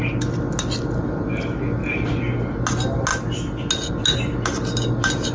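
A metal utensil clinking against ceramic dishes while caramelized onions are scraped from a bowl onto a steak. About six sharp clinks come in the second half, the loudest a little after four seconds in.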